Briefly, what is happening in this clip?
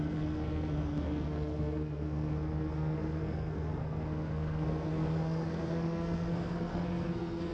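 Formula F1600 open-wheel race car's engine heard from onboard, running hard at steady high revs over loud wind rush on the microphone.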